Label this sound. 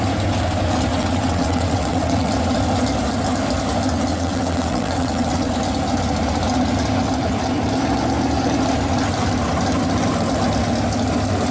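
car engine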